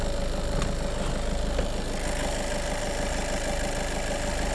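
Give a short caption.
VW 1.6 TDI four-cylinder common-rail diesel idling under the open bonnet with an even, steady diesel clatter. It runs smoothly and evenly, which the seller takes as a sign of a healthy engine.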